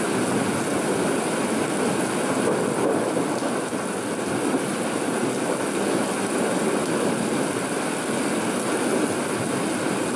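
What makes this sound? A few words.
rain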